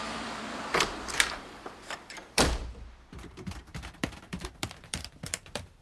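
A door shutting with a heavy thud about two and a half seconds in, followed by a quick run of light knocks and clicks.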